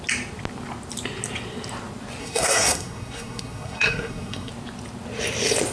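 Noodle-eating sounds: two loud slurps of ramyeon noodles, about two and a half seconds in and near the end, with chewing between them. A few sharp clicks come early and past the middle.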